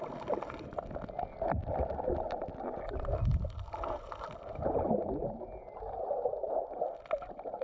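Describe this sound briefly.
Underwater water noise picked up by a camera held below the surface: continuous muffled gurgling and swishing of water.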